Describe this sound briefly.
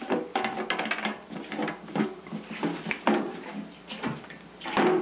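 Metal can of denatured alcohol being handled: tipped over a paper towel to wet it and set back down on a glass tabletop, a string of light clanks and knocks.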